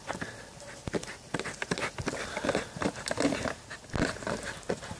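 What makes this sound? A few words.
plastic bottle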